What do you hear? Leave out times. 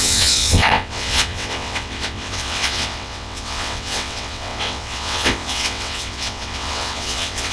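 Hands rubbing and pressing on skin and hair during a manual neck stretch: soft rustling and rubbing.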